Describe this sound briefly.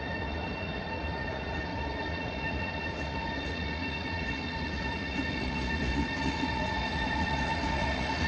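Italo ETR 675 high-speed electric train pulling out.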